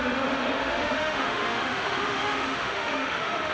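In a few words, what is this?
lathe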